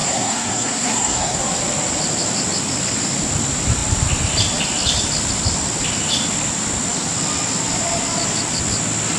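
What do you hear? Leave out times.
Crickets chirping in a steady, evenly pulsing high trill. Over it come a few scattered bursts of crackling snaps and thumps.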